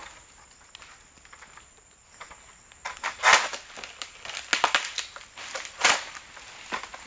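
A long-pole harvesting sickle (egrek) working at an oil palm's crown: short crunching, rustling strokes as the blade pulls and cuts at the fronds. The strokes start about two and a half seconds in and come in a quick run, the loudest about halfway through.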